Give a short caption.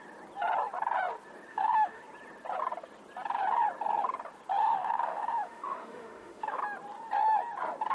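Cranes calling.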